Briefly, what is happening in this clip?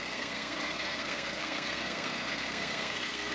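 Petrol engine of a Turbo swing-blade portable sawmill running steadily at constant speed.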